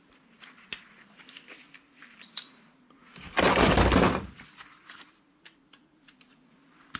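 Light clicks and taps of small metal and plastic parts being handled as a small electric motor assembly is taken apart by hand, with one louder clatter lasting about a second near the middle.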